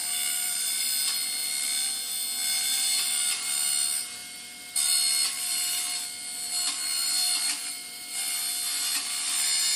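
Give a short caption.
Table saw with a carbide-tipped blade running steadily.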